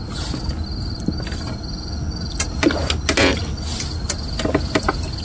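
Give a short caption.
Night-time waterside ambience: a steady, evenly pulsing insect chirring, with scattered rustles and clicks of fishing gear being handled close to the microphone.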